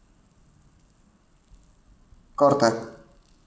Sound effects > Objects / House appliances
Serving Champagne on Glass 2
Serving a full bottle of champagne in a glass. Can clearly make out the initial "gloob gloob" and afterwards the "fizz" of the bubbles.
Gastronomy, Champagne, Fizz, Serving